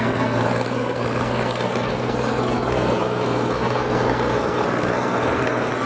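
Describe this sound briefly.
Al-Ghazi tractor's diesel engine running steadily as it pulls a heavily loaded trolley.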